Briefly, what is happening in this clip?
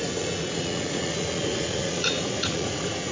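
Front-loading washing machine running, its drum turning with a steady whir and hum.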